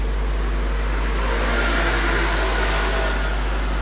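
Steady background noise with a constant low hum, and a faint swell of hiss that rises and fades in the middle.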